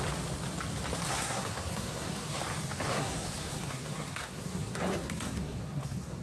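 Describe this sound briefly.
Kobelco excavator's diesel engine running steadily.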